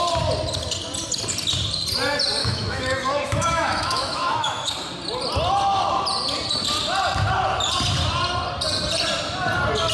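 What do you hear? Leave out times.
A basketball being dribbled on a hardwood gym floor, short repeated bounces, with players and spectators shouting throughout.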